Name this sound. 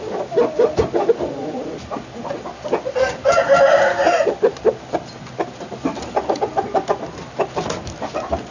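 rooster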